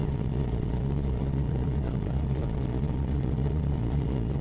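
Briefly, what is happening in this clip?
Aircraft cabin noise in flight: the engines and airflow make a loud, steady, low drone heard from inside the cabin, with faint whines that drift slowly in pitch.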